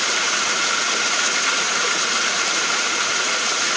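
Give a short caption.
Small mountain waterfall pouring over granite boulders into a pool: steady, unbroken rushing water with a hissing, high-weighted sound.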